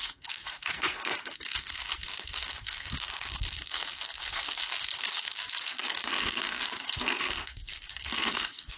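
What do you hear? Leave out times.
Plastic LEGO minifigure polybag being torn open and crinkled.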